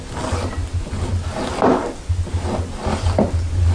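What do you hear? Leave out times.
Knife scoring skin-on salmon fillets on a plastic cutting board: soft cutting and rubbing with a few sharp knocks of the blade on the board.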